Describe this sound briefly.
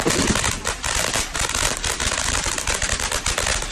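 Ground firework going off, a dense, continuous crackling of many sharp cracks and pops as it throws out sparks and small aerial bursts.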